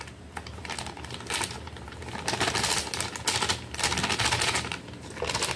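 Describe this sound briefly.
Plastic packet of grated cheese crinkling and crackling as it is shaken out over food, in several bursts with short pauses between them.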